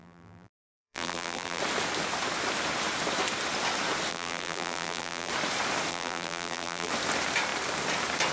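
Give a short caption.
Steady rain falling on outdoor surfaces, with scattered individual drop hits.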